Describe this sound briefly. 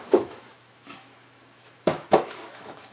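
Handling noise: a series of knocks and clunks, about six, as a paint-covered board is shifted and tilted in gloved hands.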